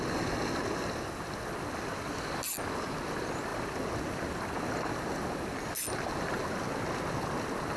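Sea water lapping against a rocky shore, a steady wash, with two short sharp hissing clicks about three seconds apart.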